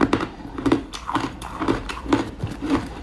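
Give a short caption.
Crunching and chewing of chunks of white snow ice, the bites cracking in a quick, uneven run of crunches.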